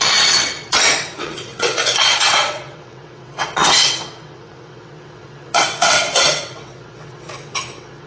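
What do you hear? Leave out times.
Dishes and cutlery clattering and clinking in irregular short bursts as they are handled at a kitchen counter, over a steady low hum.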